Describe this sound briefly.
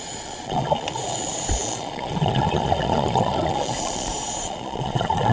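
Scuba diver breathing through a regulator underwater.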